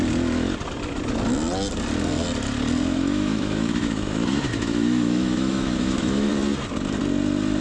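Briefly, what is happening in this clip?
2021 Husqvarna TE250i's two-stroke 250 cc engine running under constantly changing throttle, its pitch rising and falling as it revs up and eases off.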